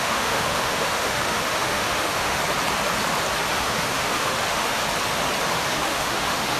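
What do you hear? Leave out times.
Floodwater rushing steadily, an even hiss that does not change.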